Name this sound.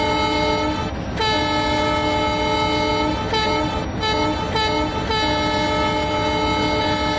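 train horn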